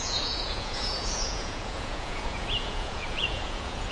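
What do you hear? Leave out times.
Forest stream babbling steadily over rocks.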